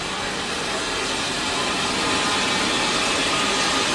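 Steady hiss of steam from a tinplate model steam locomotive, growing a little louder.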